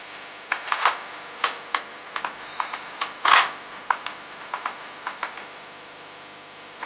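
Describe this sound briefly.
Hard plastic toy-blaster shell parts clicking and knocking as they are handled and fitted together.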